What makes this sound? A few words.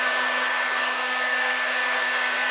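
hair dryer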